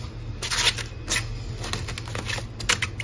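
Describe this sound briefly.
Plastic cling film being pulled out, torn and crinkled as it is pressed around a glass baking dish. Irregular rustling and crackling, with sharper crackles throughout.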